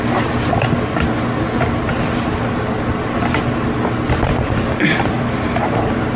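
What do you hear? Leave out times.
Handling noise from a hand-held phone camera being moved and repositioned: scattered knocks and rubs.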